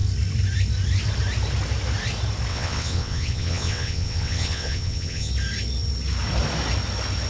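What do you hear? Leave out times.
Insects calling.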